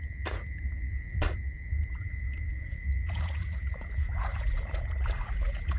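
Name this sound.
water splashing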